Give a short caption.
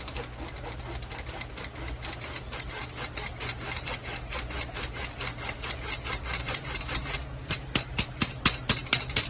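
Hand-operated metal flour sifter being worked over a steel mixing bowl.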